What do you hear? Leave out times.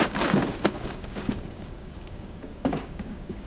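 Scattered clicks, taps and crinkling handling noises.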